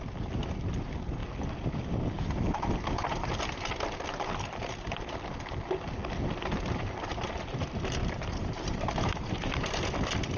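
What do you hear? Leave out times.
Mountain bike rattling and clattering down a rough dirt singletrack: steady tyre noise on the dirt with many sharp knocks and clicks from the bike jolting over the bumps.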